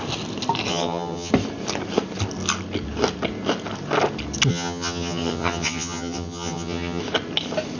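Close-up biting and chewing of sauce-coated fried chicken, with many short crunches one after another.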